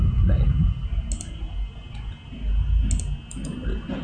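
Computer mouse clicks: one a little over a second in, then a quick run of several around three seconds in, over a low steady room hum.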